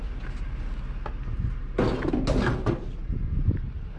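Metal-framed junk being handled and loaded into a cargo van: a few light knocks, then a loud clatter and scrape about two seconds in that lasts about a second.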